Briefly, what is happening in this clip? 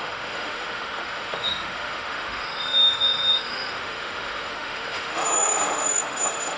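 Off-road 4x4's engine running at low speed as it crawls down a rocky track and into a stream, with water splashing around the tyres and a few brief high squeaks.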